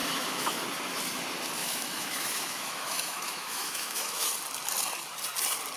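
Steady rushing outdoor background noise, with short crackles in the second half.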